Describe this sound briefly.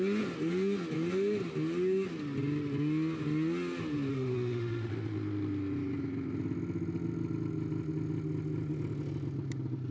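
Polaris RMK 800 two-stroke snowmobile engine running at low speed.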